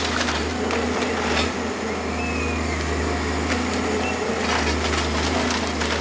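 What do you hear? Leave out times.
Rottne H14 harvester's diesel engine running steadily under hydraulic load while the SP 561 LF harvester head works a stem.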